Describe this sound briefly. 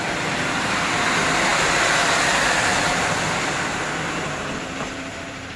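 A Tarumi Railway single-car diesel railcar passing close by, its engine running and its wheels rumbling on the rails.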